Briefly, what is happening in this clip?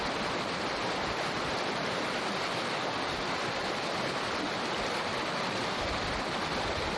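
Small creek rushing and babbling steadily.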